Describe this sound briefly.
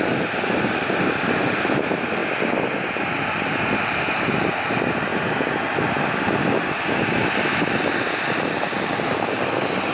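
Jet airliner engines, a steady rush with faint whining tones, growing slightly louder as the plane comes in to land.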